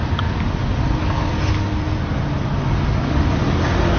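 Road traffic: a steady low rumble of vehicle engines.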